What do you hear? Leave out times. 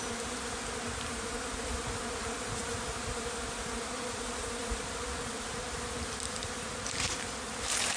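Bees buzzing around flowering willow catkins, a steady low hum throughout.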